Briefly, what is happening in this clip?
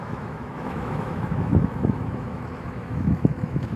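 A bicycle ridden along a road, with wind on the microphone and frequent rattles and knocks from the bike over the road surface.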